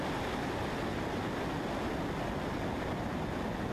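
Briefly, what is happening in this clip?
Wind rushing over a hood-mounted camera at speed with the 2009 Chevrolet Cobalt SS's turbocharged four-cylinder running under it.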